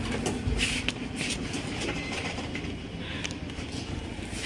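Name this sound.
road traffic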